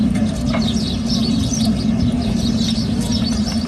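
Birds chirping, many short calls in quick succession, over a steady low hum.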